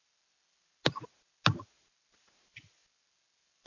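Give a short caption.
Computer mouse clicking a handful of times, short scattered clicks with near silence between them.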